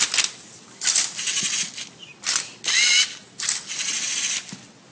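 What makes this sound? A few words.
robot motor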